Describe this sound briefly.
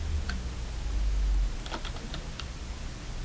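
Computer keyboard keys and mouse buttons clicking irregularly, a few at a time with short pauses between, over a low steady hum.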